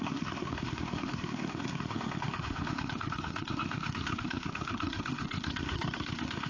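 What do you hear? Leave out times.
A Kubota walk-behind two-wheel tractor's single-cylinder diesel engine runs steadily with a rapid, even chugging while its steel cage wheels work a flooded paddy.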